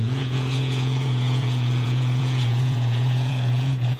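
New Holland 8970 tractor's diesel engine running flat out under heavy load as it pulls a sled, holding a steady high pitch with a slight rise just after the start. Near the end the engine comes off load and the sound drops sharply.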